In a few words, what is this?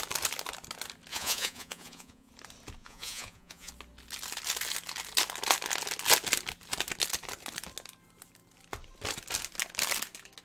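card pack wrapper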